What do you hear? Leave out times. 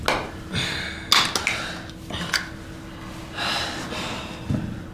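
Plastic water bottles handled in the hands, giving sharp crackles and clicks.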